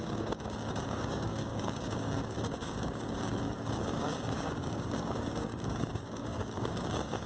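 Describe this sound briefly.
Vehicle travelling at speed on a highway: a steady rush of wind and road noise, with a faint low engine hum underneath.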